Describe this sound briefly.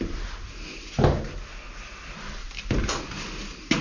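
Footsteps on a hard floor strewn with plaster debris: several dull thumps and sharper clicks at irregular intervals.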